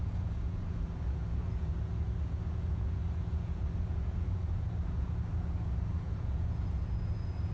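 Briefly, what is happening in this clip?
Tour bus riding along a highway, heard from inside the cabin: a steady low rumble of engine and road noise.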